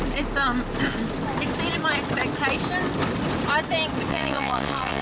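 Steady engine and road rumble inside a moving Nissan Patrol's cabin, with voices talking indistinctly over it.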